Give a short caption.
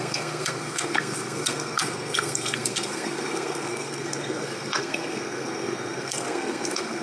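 Sharp, irregular clicks and taps from a pearl mussel being handled and opened.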